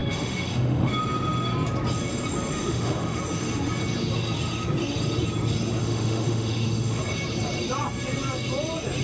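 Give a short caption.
A 1936 Düwag tramcar running along its track, heard from inside the car: steady wheel-on-rail running noise with a low hum and high squealing tones from the wheels.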